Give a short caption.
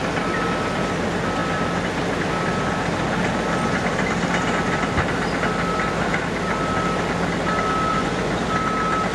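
Heavy diesel dump truck engine idling steadily.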